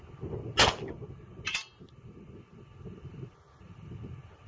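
Glock 22 Gen 2 pistol in .40 S&W firing: one sharp shot about a second in, then a second, quieter crack just under a second later.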